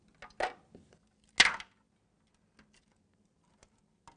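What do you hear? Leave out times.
Thin plastic release film crackling as it is peeled off freshly cured carbon fibre prepreg parts: a few short, sharp crackles.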